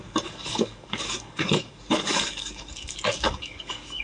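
Plastic sweet jars and their lids being handled: a string of light, irregular knocks and clicks, the sharpest about three seconds in.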